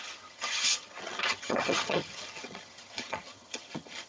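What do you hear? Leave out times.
A wooden board being handled against a timber cabinet frame: a run of knocks and short scrapes.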